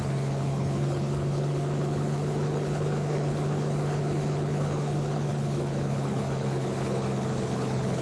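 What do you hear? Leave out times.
A Helio Courier's Lycoming GO-480 geared six-cylinder engine and propeller droning steadily, heard from inside the cabin.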